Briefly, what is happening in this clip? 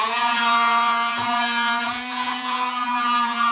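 Red cordless power tool for cutting drywall.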